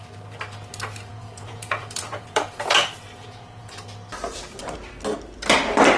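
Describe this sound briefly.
Scattered clicks and knocks of hard plastic parts being handled and pressed together as a table tennis robot's black plastic ball-feed housing is fitted back over its new motor.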